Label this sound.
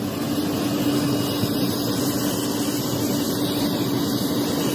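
gas forge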